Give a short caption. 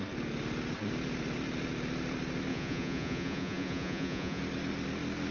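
Pressure washer engine running steadily at a constant pitch while a rotary surface cleaner is pushed over wet concrete, with a faint hiss under the hum.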